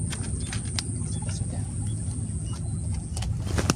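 Forest background: small birds chirping briefly now and then over a steady high-pitched whine, with scattered light clicks and a couple of slightly louder ones near the end.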